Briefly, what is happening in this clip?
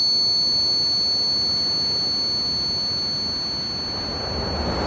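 A steady high-pitched ringing tone, the ear-ringing effect left after a nearby blast, fades slowly under a faint growing hiss.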